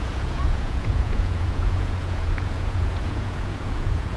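Steady low-level outdoor background noise: a low rumble under an even hiss, with a few faint ticks and no distinct event.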